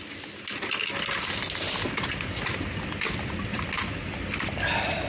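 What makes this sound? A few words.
handling noise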